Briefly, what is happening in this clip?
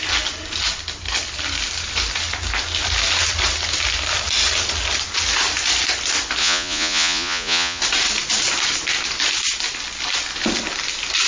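Cardboard box and packaging being handled while it is opened and unpacked.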